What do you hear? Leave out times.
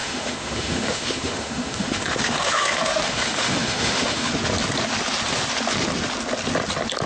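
Bicycle riding over a sandy, gritty dirt track: tyres crunching on sand with scattered clicks and rattles from the bike.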